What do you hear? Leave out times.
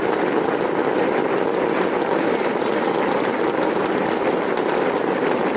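Distant barrage of fireworks shells bursting in quick succession, a starmine sequence, the bangs merging into a steady rumble with fine crackling on top.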